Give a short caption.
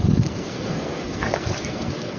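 Steady wind rushing on the microphone and reeds rustling close by, with a few dull thumps and scattered sharp clicks.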